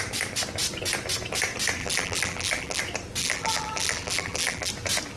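Urban Decay All Nighter setting spray pumped over and over, a quick run of short misting sprays at about four a second.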